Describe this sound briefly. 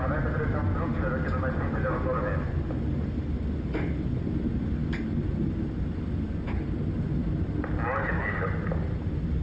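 Soyuz-2.1a rocket engines during ascent: a deep, steady rumble that slowly fades as the rocket climbs away. Voices are briefly heard over it a few times.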